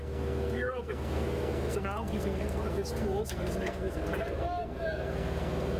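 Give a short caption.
Munitions lift truck's engine running steadily, a loud constant hum, with voices talking over it at times.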